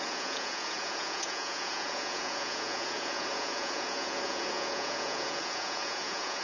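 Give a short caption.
Steady hiss of car-interior noise.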